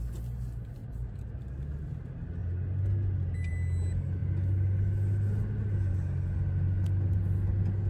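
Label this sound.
car interior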